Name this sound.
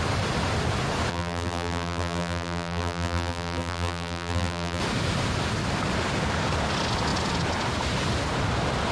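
river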